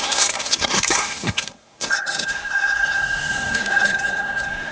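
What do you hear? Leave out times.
Keys jangling and handling clicks as someone settles into a car.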